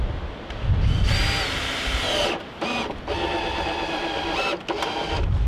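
Cordless drill whining in four runs, the longest a little over a second, as it works into timber floor framing.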